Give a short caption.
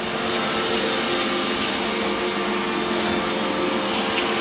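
iRobot Roomba e5 robot vacuum running across a hardwood floor: a steady whir and hiss from its suction fan and brush motors, with a few faint ticks.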